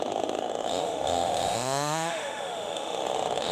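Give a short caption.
New West 588 two-stroke chainsaw revving up and dropping back several times.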